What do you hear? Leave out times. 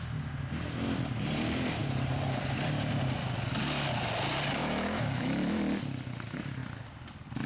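Off-road dirt bike engine revving as the bike rides a dirt trail, the pitch repeatedly rising and falling with throttle.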